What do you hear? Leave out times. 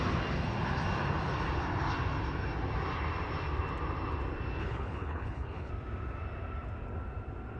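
Boeing 787-9 airliner's Rolls-Royce Trent 1000 jet engines at climb power just after takeoff: a broad jet rumble with a few steady whining tones, slowly fading as the plane climbs away.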